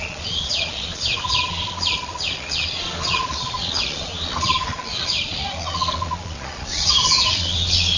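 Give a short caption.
Birds calling.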